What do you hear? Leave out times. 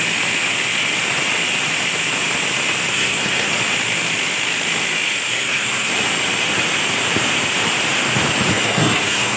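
Handheld electric angle grinder cutting a chase into a brick wall with a cutting disc: a steady, loud grinding hiss over a high motor whine.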